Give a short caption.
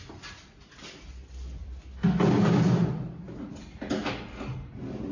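Knocks and thuds of wooden and MDF cabinet parts being handled and set down.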